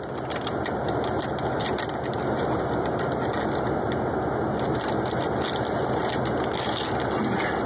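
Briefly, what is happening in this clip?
MRE pouches and packaging being handled: scattered crinkling and crackling of plastic and foil over a steady background hiss.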